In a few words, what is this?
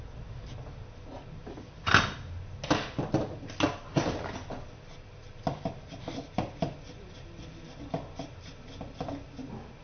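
desoldering pump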